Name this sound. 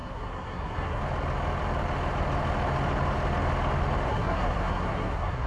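ship engine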